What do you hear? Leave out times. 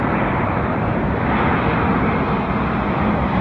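Jet engines of a Boeing 737 airliner on final approach.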